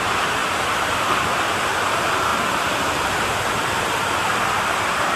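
Steady, even din of an indoor water park: running and splashing water and distant crowd noise blended into one continuous rush.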